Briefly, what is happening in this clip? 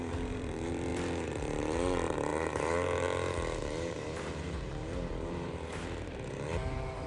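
Piston-engined RC model airplane in flight.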